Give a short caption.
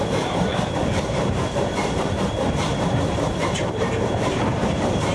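A steam-hauled train's caboose rolling along the track, heard from on board: steady loud running noise of wheels on rails with a few faint clicks and a thin, steady high whine.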